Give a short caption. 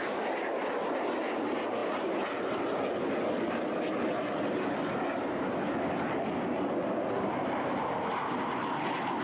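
Aero L-159 ALCA light jet, with a single turbofan engine, flying low past overhead: loud continuous jet noise.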